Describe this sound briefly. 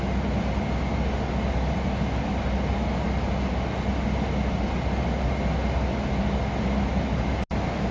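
Steady, loud cabin noise inside a Boeing 777-300ER: a low rumble of its GE90 jet engines and the airflow, with a thin steady whine above it.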